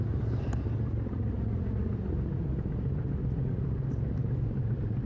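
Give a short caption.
Passenger motor ship's engine running with a steady low rumble, with a few faint clicks.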